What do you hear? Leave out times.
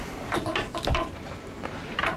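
Cables and a plastic defibrillator connector being picked up and handled, giving irregular clicks, knocks and rustles.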